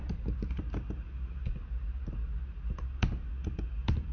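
Typing on a computer keyboard: irregular key clicks as a terminal command is typed, with two louder keystrokes about three and four seconds in, over a low steady hum.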